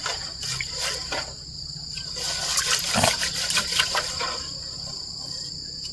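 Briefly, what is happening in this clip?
Rice being washed by hand in a metal pot of water: irregular swishing and sloshing of grains and water. Under it runs a steady high drone of insects.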